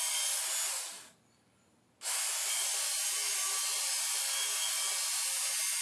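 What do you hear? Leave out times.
Work Sharp electric belt sharpener grinding the steel edge of a shovel blade, a loud steady hiss.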